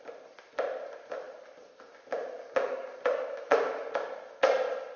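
A basketball being slapped into spin and caught again and again on one hand during freestyle hand rolls. Each contact is a sharp smack with a short hollow ping from the inflated ball, about every half second at an uneven pace.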